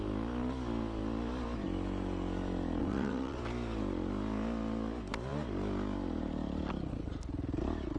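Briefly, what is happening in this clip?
2008 Yamaha YZ450F's single-cylinder four-stroke engine revving up and down as the dirt bike climbs a steep hill.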